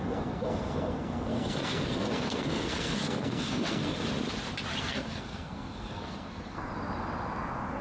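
Wind blowing on the microphone, with a few light clicks or knocks in the first half.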